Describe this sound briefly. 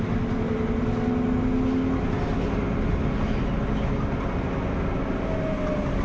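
Scania N320UB city bus's diesel engine and ZF automatic gearbox heard from inside the bus while driving. The engine note and a whine rise and fall several times as it accelerates, shifts and slows.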